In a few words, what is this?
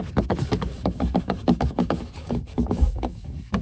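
window wiping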